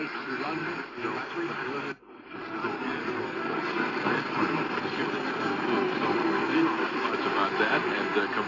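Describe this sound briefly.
Speech from a distant AM station on 570 kHz playing through the C.Crane CC Radio EP Pro's speaker.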